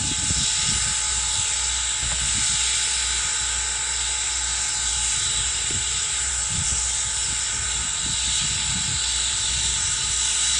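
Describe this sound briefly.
Norfolk & Western 475, a 4-8-0 steam locomotive, standing with steam up: a steady hiss with a high whine over it and a low rumble beneath, broken by a few soft low thumps.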